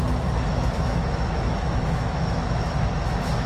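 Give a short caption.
Freight train rolling past on the rails.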